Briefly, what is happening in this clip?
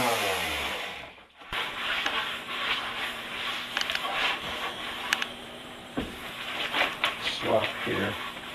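Small electric finishing sander switched on, quickly spinning up, and running at a steady pitch while sanding varnished mahogany.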